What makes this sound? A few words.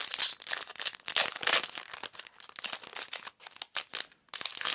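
card wrapper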